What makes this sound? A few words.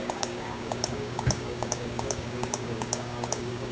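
computer mouse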